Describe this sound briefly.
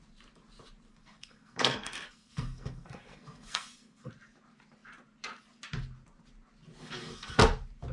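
Nokta Makro Simplex+ metal detector's lower shaft and search coil being handled and fitted together on a tile table: scattered knocks and clatter.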